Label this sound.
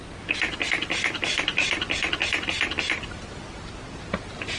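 spray bottle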